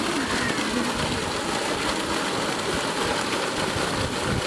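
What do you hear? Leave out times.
Water gushing from an irrigation pipe and splashing into an earth channel: a loud, steady rush, with a faint steady hum underneath.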